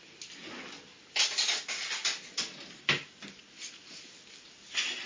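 Bowls being handled: a small glass bowl knocks and scrapes against a wooden mixing bowl as plain yogurt is tipped in. The clinks and scrapes come in short irregular clusters, with one sharp knock about two and a half seconds in.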